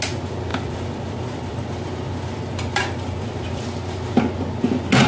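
A plastic spatula knocking and clinking against a stainless steel pot while stirring foaming soap mixture, about five short knocks, the loudest near the end.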